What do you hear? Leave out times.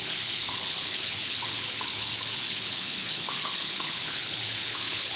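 Steady rushing splash of water from a small artificial waterfall pouring into a display pond.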